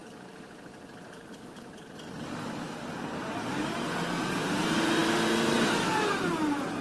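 Mitsubishi L200 pickup's engine pulling a vehicle on a tow strap through snow: a low steady run, then revving up under load about two and a half seconds in, holding high, and dropping away again near the end.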